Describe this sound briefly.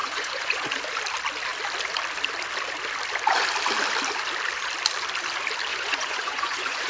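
Shallow stream running over rocks, a steady rushing and trickling, with a few louder splashes as someone wades and works their hands in the water.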